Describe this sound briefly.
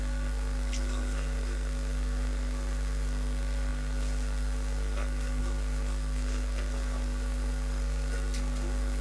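Loud, steady electrical mains hum and buzz: a low drone with a stack of steady higher tones above it, with a few faint clicks.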